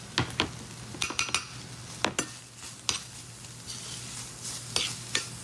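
A utensil stirring a pan of sizzling stir-fried gochujang (bokkeum gochujang), with a steady frying hiss and sharp clinks and scrapes against the pan every second or so.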